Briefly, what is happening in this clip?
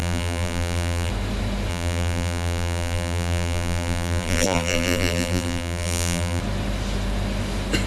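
Metal parts of a hair-cutting chair's hydraulic lift cylinder clinking and clanking as they are handled and fitted by hand.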